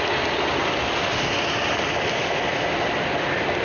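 Steady outdoor background noise, an even hiss and low rumble with no distinct events.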